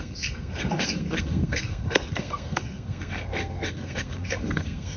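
A hoof-trimming blade pares a donkey's hoof, cutting through horn in short strokes with sharp cracks and scrapes. The horn is dry and rotten, hollowed by dry rot toward the heel.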